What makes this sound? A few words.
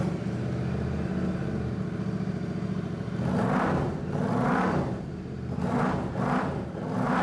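motorcycle engine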